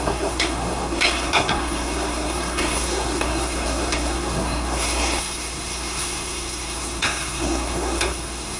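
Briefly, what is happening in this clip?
Food sizzling in a pan on a gas stove while a utensil stirs it, clinking and scraping against the pan.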